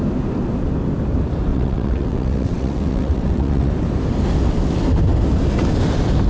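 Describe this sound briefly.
Sea waves washing and breaking against shoreline rocks, with wind buffeting the microphone.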